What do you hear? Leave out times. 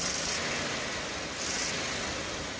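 1992 GMC C7's 6.0-litre gasoline V8 running steadily with the hood open.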